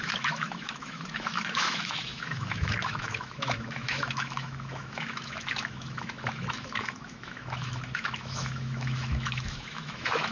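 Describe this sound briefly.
Small waves lapping and trickling against a bass boat's hull, over the steady low hum of an electric trolling motor.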